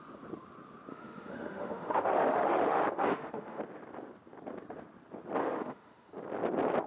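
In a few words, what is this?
wind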